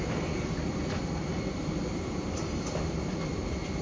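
Steady drone of airliner machinery at the boarding door, with a thin steady high whine and a few faint clicks.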